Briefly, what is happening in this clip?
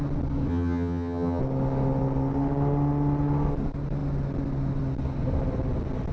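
Sport motorcycle engine running under way in traffic.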